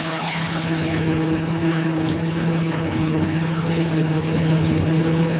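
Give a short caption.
A trailed JF forage harvester chopping grass silage behind a Fendt 820 Vario tractor, with a tractor alongside.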